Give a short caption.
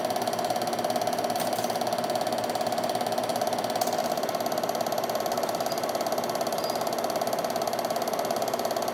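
Home-movie film projector running: a steady mechanical clatter from the film-advance mechanism with a constant tone, unchanging throughout.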